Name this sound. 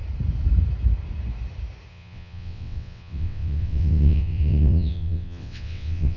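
wind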